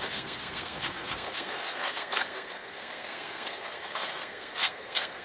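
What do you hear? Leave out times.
Cloth rubbed by hand over the painted rim of a motorcycle wheel, working in cutting compound, in many quick strokes.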